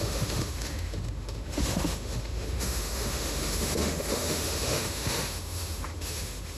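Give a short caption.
Plastic trash bags rustling and crinkling as a gloved hand digs through them, over a steady low rumble.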